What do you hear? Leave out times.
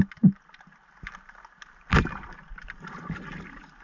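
Underwater action-camera sound: a couple of knocks.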